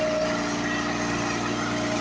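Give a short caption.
New Holland tractor's diesel engine running steadily while hauling a heavy trolley load of sugarcane.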